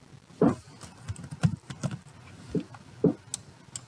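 A handful of faint, separate computer keyboard keystrokes, about six spread over a few seconds, with near silence between them.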